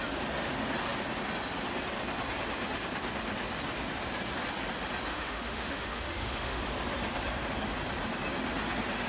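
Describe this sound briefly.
Canadian National diesel freight train passing close by.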